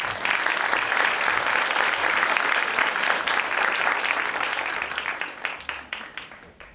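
Audience applauding, a dense patter of many hands clapping that thins out and dies away over the last two seconds.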